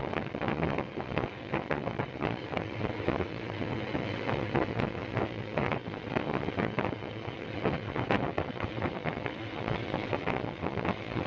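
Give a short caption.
Wind buffeting the microphone held out of a moving bus's window, over the steady drone of bus engines and tyre noise at motorway speed.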